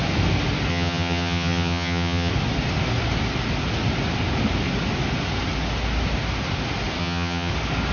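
Heavy rain falling steadily during a thunderstorm, with a low rumble of distant thunder building from about six seconds in.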